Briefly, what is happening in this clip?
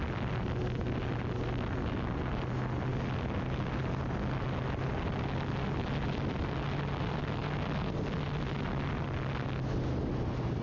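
Kawasaki Ninja ZX-10R's inline-four engine running at a steady cruise, its pitch rising and dipping only slightly, with wind rushing over the microphone.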